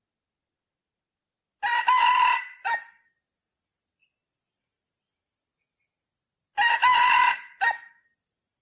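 Male red junglefowl crowing twice, about five seconds apart. Each crow is a short cock-a-doodle phrase ending in a brief, separate final note.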